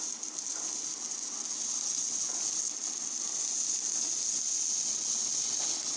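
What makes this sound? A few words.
welding arc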